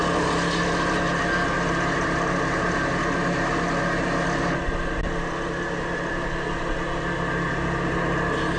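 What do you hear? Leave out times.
Brick-cutting machine's belt-driven circular saw blade running steadily with a constant whine while it slices clay bricks into thin cladding strips.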